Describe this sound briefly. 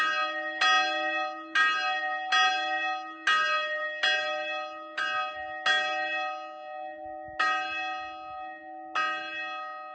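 A single church bell swinging in an open steel bell tower.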